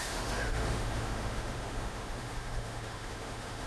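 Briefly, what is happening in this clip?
1972 Ford C600's FE big-block V8 running at a steady idle on its freshly rebuilt Motorcraft 2100 carburetor while the carburetor is being adjusted by hand.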